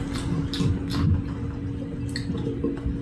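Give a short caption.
Chopsticks clinking against a stainless-steel pot while lifting noodles: a few light knocks.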